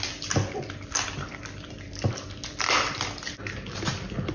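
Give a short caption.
Miniature dachshunds chewing raw chicken on the bone: irregular wet chewing and crunching of bone, with a few louder knocks, over a faint steady hum.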